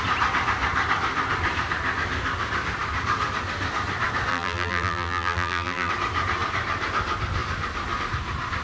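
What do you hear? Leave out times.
FS class 741 steam locomotive 741.120, a Franco-Crosti 2-8-0, pulling its train of old coaches away: steam exhaust and hiss mixed with the wheels running on the rails, with a steady high ring throughout. The sound fades slowly as the train draws off.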